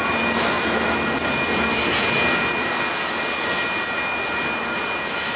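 Freight train of covered hopper cars rolling past at steady speed: continuous wheel-on-rail rumble with scattered clicks and rattles, and a thin steady high-pitched whine running over it.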